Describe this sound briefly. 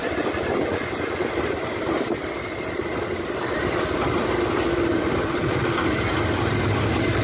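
Engine and road noise of a moving vehicle, heard from on board, with no speech.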